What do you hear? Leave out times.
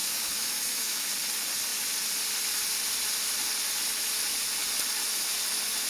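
Live steam miniature locomotive hissing steadily with escaping steam as it rolls along.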